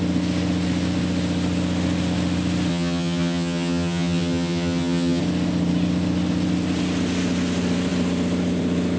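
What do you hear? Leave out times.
Speedboat engine running steadily at speed, with the rush of water past the hull and wind on the microphone.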